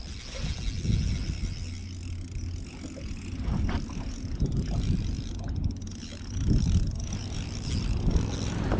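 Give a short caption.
Fishing reel being cranked, its gears ticking as line is wound in, over a low, uneven rumble that swells and fades.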